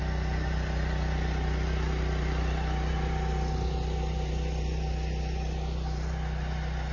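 10 HP power weeder engine running steadily under load, its rotary tines tilling wheat stubble.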